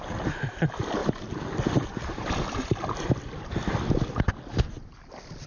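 River water sloshing and splashing against a camera held at the water's surface, with irregular knocks and splashes that ease off about four and a half seconds in.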